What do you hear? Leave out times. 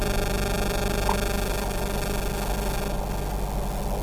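Mooney M20J's turbo-normalised four-cylinder Lycoming IO-360 running steadily as it warms up, heard from inside the cockpit.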